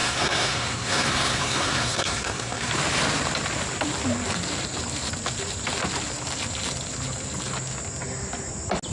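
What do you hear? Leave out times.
Chopping on wood.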